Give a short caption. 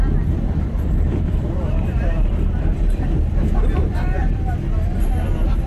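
Passenger train running, a steady low rumble heard from inside the carriage, with people's voices talking over it.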